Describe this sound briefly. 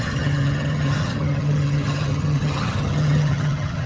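Thai long-tail boat's engine running hard as the boat speeds past, loud, its pitch slowly falling.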